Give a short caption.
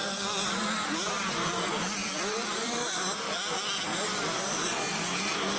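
Several 65cc two-stroke motocross bikes racing, their small engines buzzing and revving up and down in pitch.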